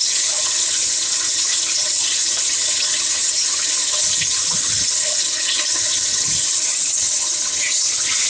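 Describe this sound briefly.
Flour-dredged chicken breast fillets searing in olive oil in a deep pan: a steady sizzle with small crackles.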